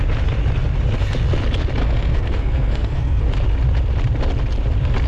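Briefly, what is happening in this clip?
Mountain bike riding a rough dirt trail, heard through a GoPro action camera: a constant low buffeting of wind on the microphone over tyre noise, with frequent small rattles and knocks from the bike over the ground.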